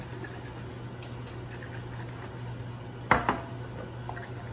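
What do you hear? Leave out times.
Epsom salt solution sloshing in a lidded glass mason jar as it is shaken to dissolve the salts.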